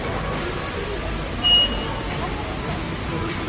Béziers, France - restaurant la comédie - Beziers
Ambiance outside of the bar "La comédie", Beziers. Recorded by a zoom H4n.
Field recording.